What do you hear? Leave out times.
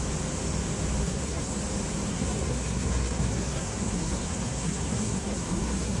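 Boat under way at sea: a steady low engine drone with a thin constant hum above it, mixed with water rushing past the hull.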